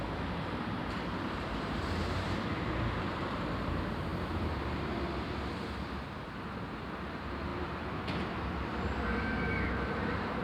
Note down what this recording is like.
An der St. Georg Kirche. Der Strassenverkehr und das Läuten der 12Uhr Glocken. At the St. Georg Church. The street traffic and the ringing of the 12o clock bells. Projekt - Stadtklang//: Hörorte - topographic field recordings and social ambiences